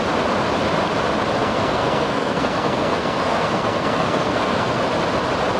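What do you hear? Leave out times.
Flash-flooded Taughannock Creek: muddy floodwater rushing and churning over rocky rapids, a loud, steady rush of water with no break.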